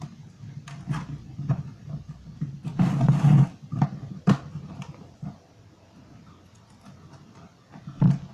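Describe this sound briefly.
Scattered small clicks and taps of hands handling wires and a plastic rocker switch on a plastic case.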